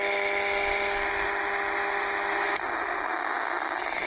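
Sony ICF-306 portable radio on the AM band with no station: a steady buzzing tone from its speaker, then a click about two and a half seconds in and a short burst of static as the tuning is moved. The radio is picking up no AM signal.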